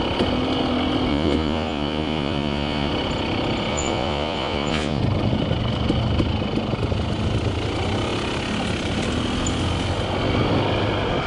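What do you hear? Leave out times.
Quad bike engine running under way, heard from on board, its pitch rising and falling as the throttle changes.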